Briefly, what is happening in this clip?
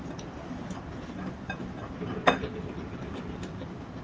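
Close-up eating sounds: chewing and mouth noises as food is eaten by hand.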